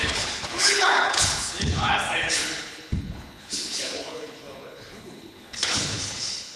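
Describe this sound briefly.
Heavy thuds of gloved punches and kicks landing in full-contact sparring.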